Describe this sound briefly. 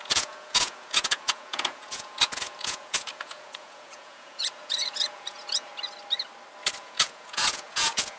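Old screen mesh being pulled and torn loose from a wooden screen-room frame: a run of irregular sharp snaps and crackles, coming in clusters with short gaps between them.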